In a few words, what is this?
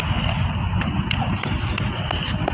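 clicks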